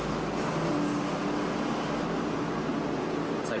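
Street-sweeper vehicle running close by outside, a loud steady rushing noise with a faint hum under it.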